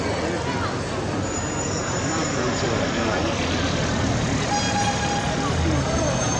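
A crowd of cyclists riding past: many people talking and calling out at once over a steady wash of street and tyre noise, with a few short high tones ringing out now and then.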